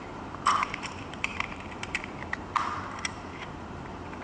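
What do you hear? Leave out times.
Light, irregular clicks and small rattles of a plastic keychain tape measure, its metal screwdriver bits and key ring being handled.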